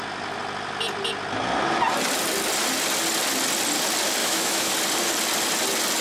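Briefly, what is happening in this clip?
Kubota combine harvester's engine running.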